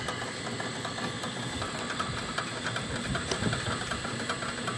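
Kite-line winch running steadily as the line pays out over its capstan, a steady mechanical noise with scattered faint ticks.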